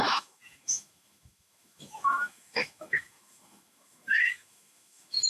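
A man's brief soft chuckles and breaths: a few short, separate sounds with silent gaps between them, the first and loudest just after the start.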